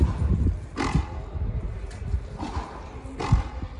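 A few sharp smacks of a frontenis ball struck by racket strings and hitting the frontón wall, the loudest about one second and three and a half seconds in, over a steady low rumble.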